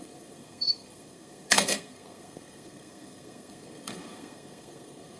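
Panasonic G5 mirrorless camera autofocusing and firing: a short, high focus-confirmation beep, then about a second later the shutter going off with a loud, quick double click. A much fainter click follows a couple of seconds later.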